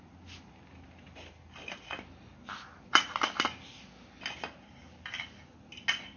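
Plastic Duplo bricks being handled and knocked against a hard floor: faint, irregular light taps and clicks, about a dozen, closest together a little past two and a half seconds in.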